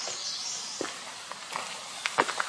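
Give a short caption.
Several wild birds singing in woodland, with repeated high chirps and short rapid trills over faint outdoor ambience.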